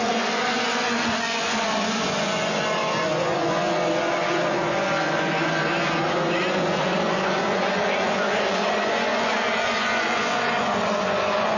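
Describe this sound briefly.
Several WISSOTA Mod Four race cars' four-cylinder engines running hard on a dirt oval, a dense pack of engine notes rising and falling in pitch as they go round.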